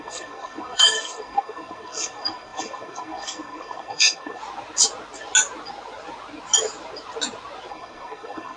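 Metal spoon stirring dry bhel of puffed rice and sev in a glass bowl: irregular clinks of spoon on glass, the loudest about half a second in, over a soft rustle of the puffed rice.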